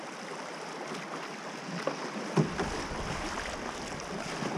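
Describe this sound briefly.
Rushing water of a shallow river riffle, growing steadily louder as a kayak runs down into it, with water splashing against the hull.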